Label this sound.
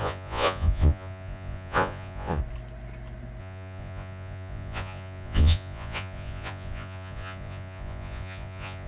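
handling noise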